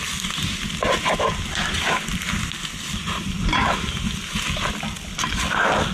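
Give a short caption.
Slotted spatula stirring and scraping scrambled eggs around a cast-iron skillet as they fry over a campfire, with scattered sharp taps and scrapes of the spatula on the pan.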